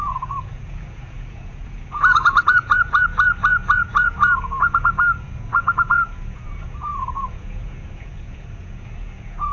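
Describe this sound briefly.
Zebra dove (local perkutut) cooing.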